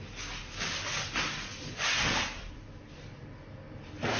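Plastic wrap and bubble wrap rustling and crinkling as they are pulled off a cardboard bicycle box, in several bursts.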